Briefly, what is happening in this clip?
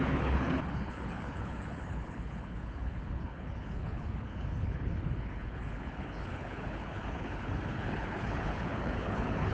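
City street traffic: passing cars' engines and tyre noise swelling and fading.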